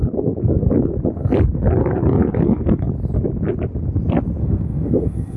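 Wind buffeting a phone microphone, a loud uneven rumble, over the sound of cars driving round a roundabout.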